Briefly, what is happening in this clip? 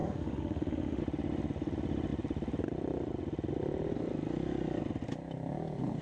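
Enduro dirt bike engine running under changing throttle as the bike picks its way over a rocky stream bed, with rocks clattering under the tyres.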